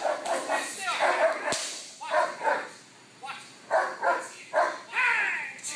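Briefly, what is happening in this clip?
German Shepherd barking hard in rapid runs at a decoy during protection work, with two sharp cracks cutting through the barking.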